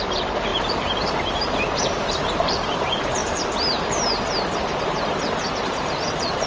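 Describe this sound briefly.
A steady rush of water with forest birds chirping over it: many short, quick, high calls, often several in quick succession.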